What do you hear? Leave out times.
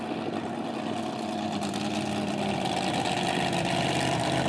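Mega truck's engine heard from aboard the truck, running steadily.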